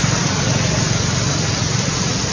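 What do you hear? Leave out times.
Road traffic going by.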